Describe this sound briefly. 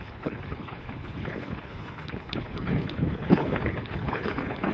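Dog sled running over snow: a steady rough rumble and hiss of the sled on the trail with wind on the microphone, scattered with small clicks and knocks.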